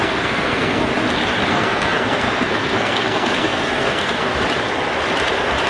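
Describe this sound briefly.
Model passenger train's wheels and motor running steadily along the track close by, a continuous rolling rumble as the cars pass.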